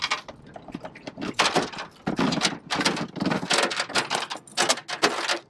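Anchor chain paying out over the bow of an aluminium dinghy, rattling and clanking against the metal hull in irregular runs, heaviest from about one and a half seconds in.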